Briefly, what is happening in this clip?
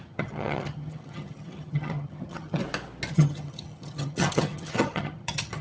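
Thousands of small neodymium magnet balls clicking and rattling against each other as chains of them are pulled apart and bunched in the hands on a wooden table.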